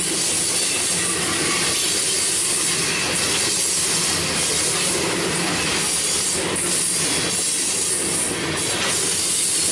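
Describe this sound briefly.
Tank cars of a freight oil train rolling past, steel wheels on the rails making a steady, loud rumble with scattered clacks as the wheel sets go by.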